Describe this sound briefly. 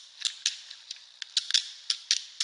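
Buttons on a small handheld toy being clicked by hand.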